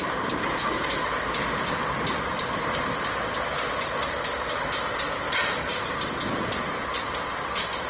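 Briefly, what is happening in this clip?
BNSF and Norfolk Southern diesel-electric locomotives running as they move slowly past, a steady engine rumble with a dense high crackle of clicks throughout.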